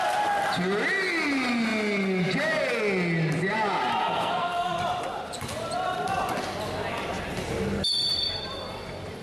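Basketball game in a large echoing hall: the ball bouncing and players' shoes on the court, under spectators shouting with long drawn-out, sliding calls in the first half. Near the end the sound breaks off suddenly and a brief high steady tone follows.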